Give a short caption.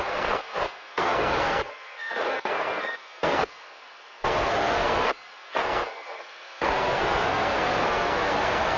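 Icom ID-5100 receiver on the TEVEL-5 satellite's FM downlink: loud bursts of FM static switching on and off.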